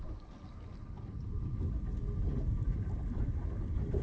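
Wind buffeting the microphone: a low, uneven rumble that grows louder about one and a half seconds in.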